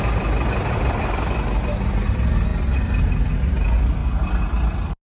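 Steady rumble of motor vehicles, with indistinct voices mixed in; it cuts off suddenly about four and a half seconds in.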